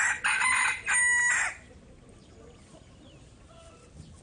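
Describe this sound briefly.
A rooster crowing.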